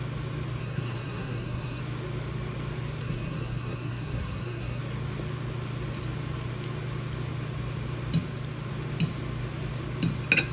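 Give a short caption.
A steady low hum.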